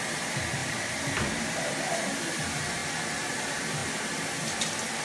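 Water spraying from a handheld shower head: a steady hiss of running spray.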